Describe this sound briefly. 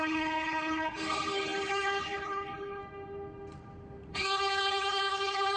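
Brass fanfare with trumpets sounding long held notes.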